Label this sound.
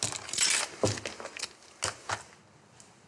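keys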